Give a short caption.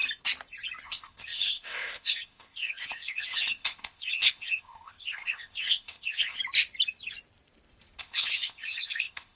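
Male budgerigar warbling: a long, rambling run of chatter, squeaky chirps and sharp clicks.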